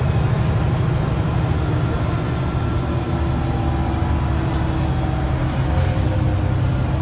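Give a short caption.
London diesel bus engine pulling under load, heard from inside the passenger saloon while the bus is under way.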